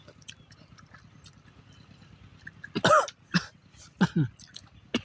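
A person coughing and clearing their throat in a few harsh bursts starting about two and a half seconds in, the throat stung by the chili heat of spicy rujak. Before that only faint small clicks.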